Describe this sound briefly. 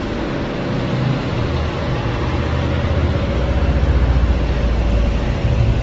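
Steady room background noise.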